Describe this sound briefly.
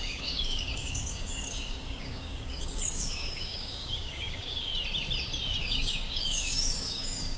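Dawn chorus of many songbirds singing at once.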